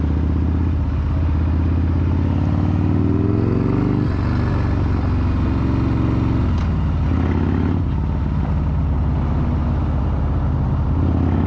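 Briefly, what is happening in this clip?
Harley-Davidson V-twin motorcycle engine running under way in traffic, its pitch rising several times as it accelerates.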